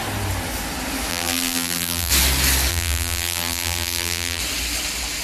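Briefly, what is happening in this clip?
Cars driving past on a rain-soaked road, their tyres hissing on the wet surface. The hiss swells and fades in three waves.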